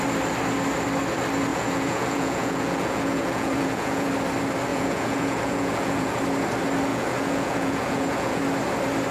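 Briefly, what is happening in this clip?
Mobile crane's diesel engine running steadily, a continuous droning hum with an even pulsing beat in it.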